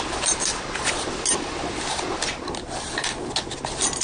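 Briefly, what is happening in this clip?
Thin aluminum cooling fins clicking and scraping as they are pushed along a brass cylinder and over its threaded end with a plastic pusher.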